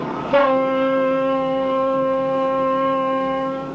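A ship's horn sounding one long blast of about three and a half seconds, starting abruptly about half a second in. It holds a single steady pitch with many overtones.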